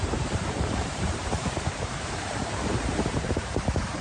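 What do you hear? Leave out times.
Ocean surf breaking and washing in, with wind rumbling on the microphone.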